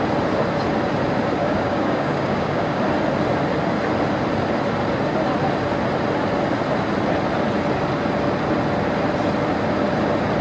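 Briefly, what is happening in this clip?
Cabin noise of a Boeing 787-8 Dreamliner climbing through cloud, heard from a window seat beside the engine.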